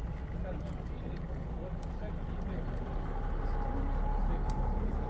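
A vehicle engine running with a steady low rumble that swells for a few seconds after the middle, while people talk in the background.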